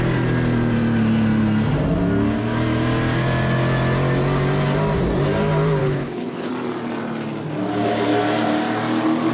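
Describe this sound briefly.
Pro Late Model race car's V8 engine at speed on track, heard from inside the cockpit, its pitch rising and falling as the driver accelerates and lifts through the corners.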